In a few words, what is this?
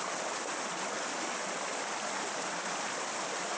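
stream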